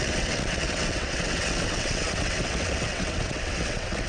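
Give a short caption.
Standard Fireworks 'Franky Stein' firework fountain burning with a steady rushing hiss of sparks.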